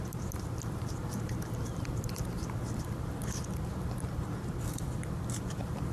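African grey parrot eating strawberry: faint, scattered wet clicks and smacks of its beak and tongue, with a sharper click about half a second in and another near five seconds.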